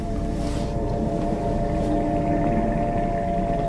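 A faint, steady drone of a few held tones over a low hum, running without change.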